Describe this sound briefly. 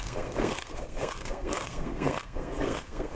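Loud, close-up chewing of a mouthful of dry black seeds: a dense, fast, irregular crunching and crackling that goes on without a break.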